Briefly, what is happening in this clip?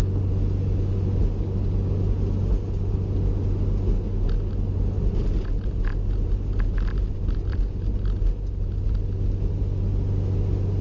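Cabin sound of a Stage 3 2020 Subaru WRX STI with a turbo-back exhaust: the turbocharged 2.5-litre boxer four makes a steady, deep exhaust rumble while driving.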